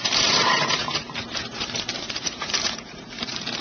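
Fresh cranberries pouring out of a plastic bag into a stainless steel saucepan: a dense patter of berries hitting the pan and each other, thinning out after about a second and dying down near the end.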